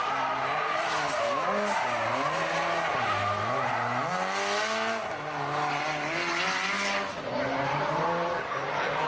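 Turbocharged SR20DET four-cylinder of a Nissan S13 drift car, its revs rising and falling again and again as the car drifts, with the rear tyres sliding and smoking.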